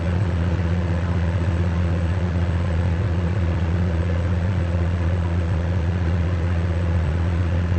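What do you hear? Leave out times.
Steady low drone of a high-speed boat's engines running at an even cruising speed, with no change in pitch or level.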